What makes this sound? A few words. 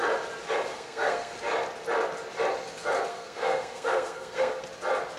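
model train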